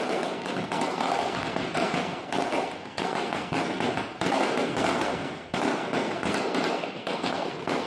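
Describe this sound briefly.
Firecrackers going off nonstop, a rapid unbroken rattle of sharp bangs.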